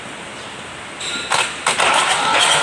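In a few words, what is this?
engine starter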